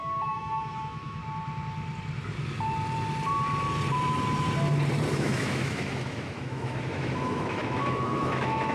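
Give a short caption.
Diesel-hauled KA Kertajaya passenger train running through the station without stopping. The locomotive's engine drone comes first.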